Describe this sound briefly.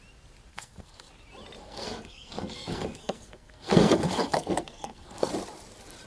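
Irregular knocks, scuffs and scrapes as a radio-controlled rock crawler clambers over rocks close to the microphone.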